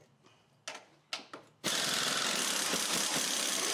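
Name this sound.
impact wrench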